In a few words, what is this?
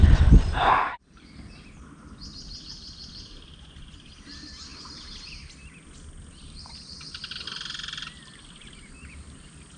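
animal calls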